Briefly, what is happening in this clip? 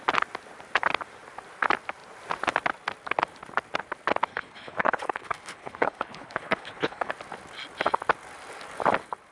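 A Catrike 700 recumbent trike rolling fast on a paved trail, with a dense, irregular clatter of rattles and clicks from the frame and mounts over the pavement.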